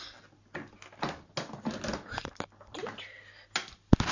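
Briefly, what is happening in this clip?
Handling noise from a phone being moved about by hand.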